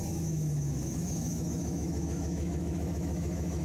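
A 1993 Dodge Dakota's 318 Magnum V8 running just after starting, a little higher and louder in the first second before settling into a steady idle. It is being run briefly to circulate freshly added oil before the dipstick is checked.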